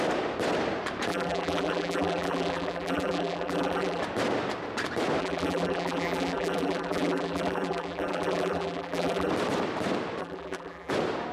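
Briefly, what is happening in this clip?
Consumer fireworks going off: shells bursting amid a dense, rapid crackle of many small pops and bangs.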